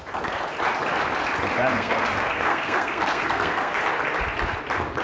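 Audience applauding, a steady patter of many hands clapping that dies down near the end.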